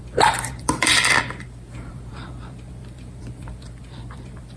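Handling of a tin can of almonds: a short rattle about half a second in, then a click and a brief rattle of nuts in the can around a second in.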